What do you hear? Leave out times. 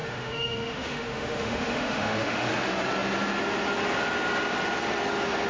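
Propane engine of a 2012 Nissan 5,000 lb forklift running.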